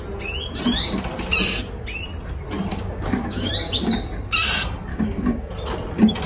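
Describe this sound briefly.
Caged domestic canaries calling.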